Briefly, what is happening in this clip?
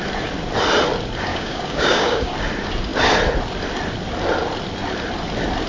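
Wind and rolling noise from a moving bicycle, heard on the rider's camera microphone.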